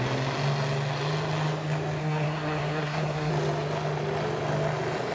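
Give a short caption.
Modified farm pulling tractor's engine at full throttle under load, dragging a weight-transfer sled down the track. Its pitch dips and recovers several times as it bogs and picks up.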